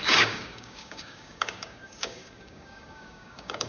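Hand tools being handled at a steel brake drum housing: a short louder clatter at the start, then a few faint scattered clicks and taps over an otherwise quiet room.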